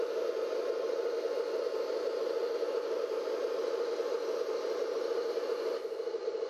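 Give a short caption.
Radio-controlled metal M1 Abrams model tank standing still and running with a steady droning hum, while its turret turns.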